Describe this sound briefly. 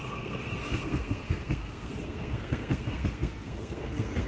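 A JR West 103 series electric train pulls away from the platform. Its traction motors whine, rising slowly in pitch as it gathers speed. The wheels clack over the rail joints.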